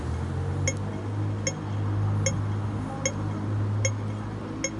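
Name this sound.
pedestrian signal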